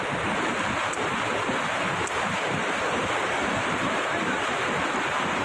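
Loud, steady rushing noise that holds evenly throughout.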